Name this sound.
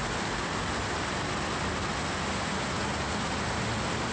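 fountain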